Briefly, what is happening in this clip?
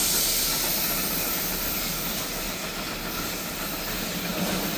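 Freight train passing through a station.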